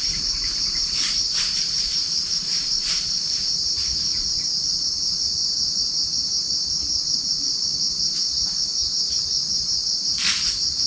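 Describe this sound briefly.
A steady, high-pitched insect chorus drones without a break, with a fine fast pulse.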